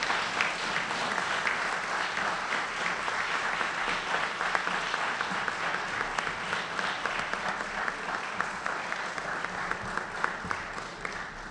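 Large audience applauding: many hands clapping densely and steadily, dying down near the end.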